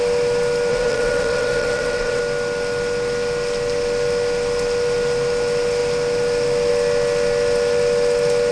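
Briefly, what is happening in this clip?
Fire station siren holding one steady note, two close pitches with fainter overtones, neither rising nor falling. It has stayed on since a lightning strike, and the recordist thinks lightning may have hit it.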